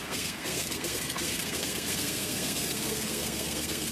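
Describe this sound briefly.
Piston aircraft engine running steadily.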